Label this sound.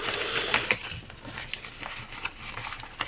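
paper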